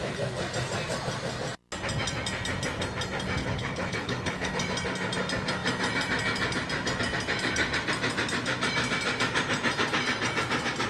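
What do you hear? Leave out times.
Steam locomotive #40 chuffing in a fast, even beat as it pulls its passenger train past and away, growing fainter.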